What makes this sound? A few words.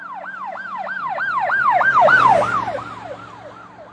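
siren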